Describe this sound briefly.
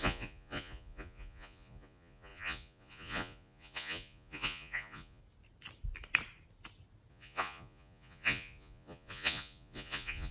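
Glossy slime squeezed and pressed by fingers in a small plastic container, making irregular sticky pops and clicks.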